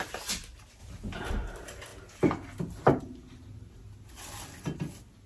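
Decor being set down and shifted on a wooden shelf: a ceramic berry basket and other small items knock and click softly. A low thump comes a little under one and a half seconds in, then two sharper clicks about a second apart, with faint rustling between.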